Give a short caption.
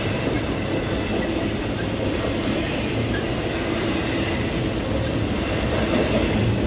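A train rolling steadily past at close range, its cars' wheels clicking over the rail joints with a deep rumble.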